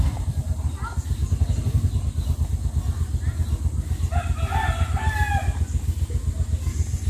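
A rooster crows once, about halfway through, over a steady low pulsing engine rumble that runs throughout.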